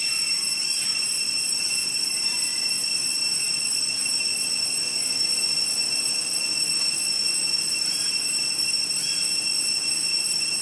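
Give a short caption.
Insect chorus in forest, a steady high-pitched drone with no breaks, with a few faint short chirps over it.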